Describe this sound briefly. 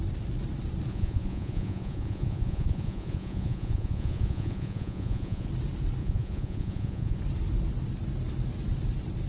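Cabin sound of a Tesla electric car driving in heavy rain: a steady low rumble of tyres on the wet road, with rain on the car and a few louder bumps now and then.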